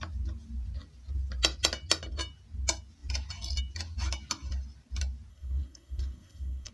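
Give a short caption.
Knife and fork clinking and scraping against a plate while cutting an omelette.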